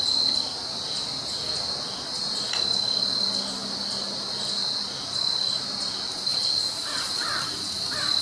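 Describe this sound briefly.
Steady chorus of singing insects, a high pulsing trill that carries on evenly throughout.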